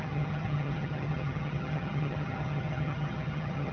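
Volvo crawler excavator's diesel engine running steadily under load, a low hum, as the machine climbs the ramps onto a lowbed trailer.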